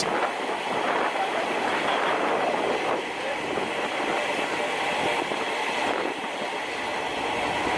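Passenger train running on the rails, heard from aboard the train as a steady noise without a clear beat.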